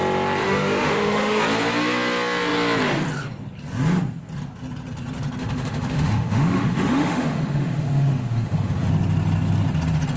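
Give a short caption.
Chevrolet Nova drag car's engine.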